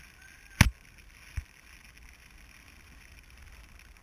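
Steady muffled rushing noise from a GoPro in its sealed housing being pushed through a foam pit, with a sharp click about a second in and a fainter one shortly after.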